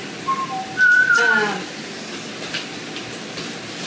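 A person whistling a few short notes: two soft ones, then a louder high note about a second in, followed by a short falling vocal sound.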